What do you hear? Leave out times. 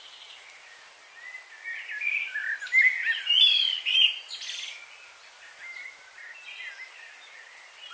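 Wild birds chirping and calling in short bursts over a steady high hiss.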